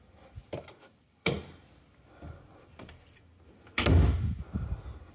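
An interior door being handled: a sharp click about one and a half seconds in, then a heavy thump about four seconds in as it swings shut.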